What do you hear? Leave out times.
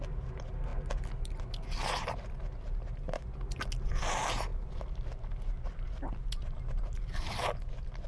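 Close-up bites and chewing into watermelon near the rind.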